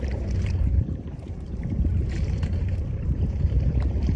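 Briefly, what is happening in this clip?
Wind buffeting the microphone aboard a small boat at sea: a heavy low rumble that swells and drops in gusts.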